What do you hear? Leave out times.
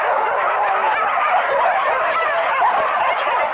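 A pack of village hunting dogs yelping and baying together in a dense, unbroken chorus of many overlapping voices.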